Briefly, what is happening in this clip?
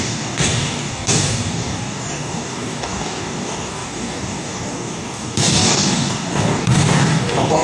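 Volleyballs being hit and bouncing on a hardwood gym floor: a string of sharp smacks.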